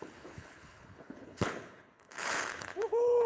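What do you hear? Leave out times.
Consumer fireworks going off.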